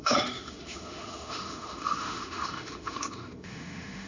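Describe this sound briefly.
Soy sauce and other liquid seasonings poured and dripping into a stainless steel pot of sliced shiitake mushrooms, with small ticks of chopsticks against the pot.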